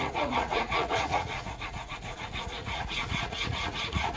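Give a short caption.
Chisel held in a sharpening jig being pushed back and forth on a sharpening stone.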